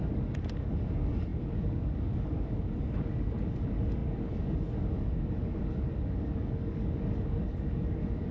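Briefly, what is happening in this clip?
Cabin noise of an Airbus A320-232 on approach, heard beside the wing: a steady rush of airflow and IAE V2500 turbofan engine noise with a constant low hum and a faint high whine.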